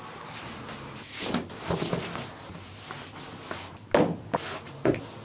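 Cotton clothing rustling as a T-shirt is pulled on, then three sharp taps about half a second apart as feet step down on a carpeted floor.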